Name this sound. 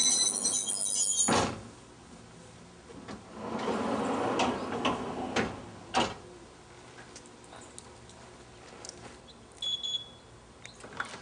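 electric motor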